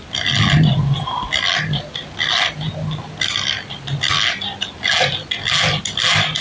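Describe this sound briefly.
Wire whisk beating eggs in a stainless steel bowl.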